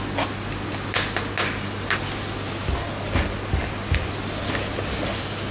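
Kitchen utensils tapping against a glass mixing bowl: three or four sharp light clicks between about one and two seconds in, followed by a few faint ticks.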